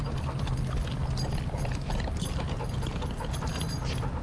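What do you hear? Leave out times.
A large Cane Corso dog panting, with footsteps and the scattered clicks of claws on pavement, over a steady low rumble.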